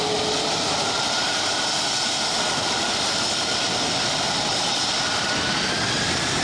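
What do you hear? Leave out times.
The four turbofan engines of a KLM Boeing 747-400 spool up to takeoff power.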